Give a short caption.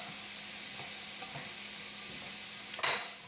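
Diced onions sizzling in hot olive oil in a large stainless steel pot, a steady frying hiss as they sauté. Several short knocks and clatters sound over it.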